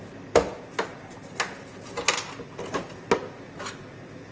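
Irregular sharp knocks and clatter, about eight in all, the loudest about half a second in, as an ice machine's sump pan is worked and knocked into its seat under the evaporator.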